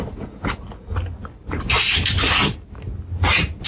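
Close-miked chewing with small mouth clicks, then two louder bursts of crackly rustling, the first about two seconds in and the second near the end, as a plastic fork rakes through a pile of instant noodles.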